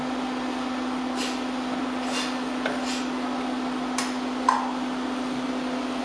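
15 kHz ultrasonic lace sewing machine running: a steady hum with a few short, light clicks and taps scattered through it.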